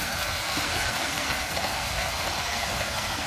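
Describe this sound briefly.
Bachmann OO gauge GWR Manor model locomotive and coaches running past on garden railway track.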